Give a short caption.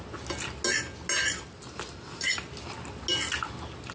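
Metal fork and spoon clinking and scraping against a glass plate as spaghetti is twirled and eaten, in many short irregular clicks, with chewing between them.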